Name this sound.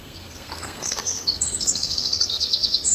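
songbird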